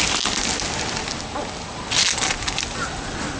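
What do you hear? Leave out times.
A stray cat rolling over on its back on rough asphalt.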